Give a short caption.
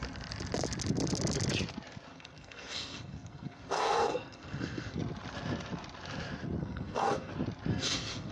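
A bicycle rolling fast over cracked, patched asphalt, with steady tyre and wind noise and a dozen or so sharp, irregular knocks and rattles as it jolts over the cracks.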